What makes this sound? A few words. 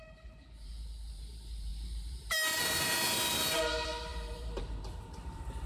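train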